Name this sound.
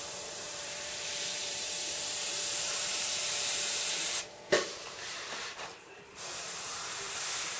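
airbrush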